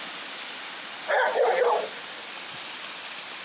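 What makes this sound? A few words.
dog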